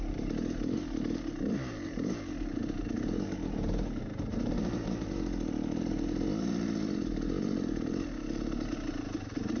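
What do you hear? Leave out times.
Yamaha YZ250's single-cylinder two-stroke dirt bike engine, heard up close from on the bike, revving up and easing off again and again as it is ridden at low speed.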